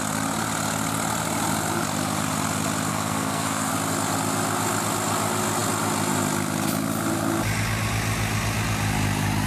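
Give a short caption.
Several diesel tractor engines working hard together, the nearest a Swaraj 855 FE, as they strain to pull a tractor bogged in deep mud. The engine notes repeatedly dip and recover under the load.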